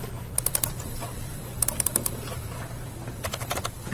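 Typing on a laptop keyboard: three short runs of quick key clicks, spaced a little over a second apart.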